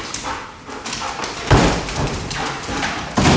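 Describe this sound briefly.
A dog jumping onto a pile of empty cardboard boxes.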